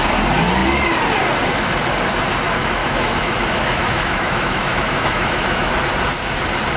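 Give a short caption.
Heavy diesel gin-pole winch trucks running steadily as they hold cables on an overturned trailer.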